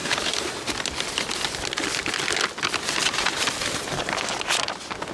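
A plastic foil sheet crinkling and rustling as it is handled and spread over the top of a beehive's frames, in dense irregular crackles.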